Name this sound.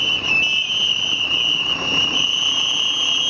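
whistle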